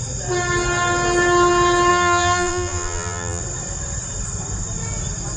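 Vande Bharat Express trainset sounding one long, steady horn blast of about two seconds as it approaches. Crickets chirr steadily behind it.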